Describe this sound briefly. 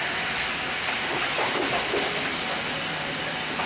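Yoro Railway electric train rolling slowly on the approach, with a steady running rumble.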